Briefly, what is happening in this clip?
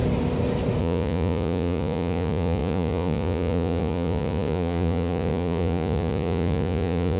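Diesel engine of heavy harvest machinery (combine harvester or tractor at work in a wheat field) running steadily with a constant droning hum.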